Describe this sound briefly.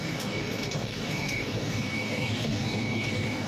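Shop ambience: a steady rumble and hiss with rustling handling noise.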